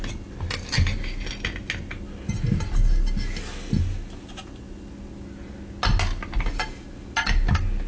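Plastic trading-card cases and cards being handled on a tabletop: scattered light clicks and taps, a brief sliding rustle about three and a half seconds in, and quick clusters of clicks near the end.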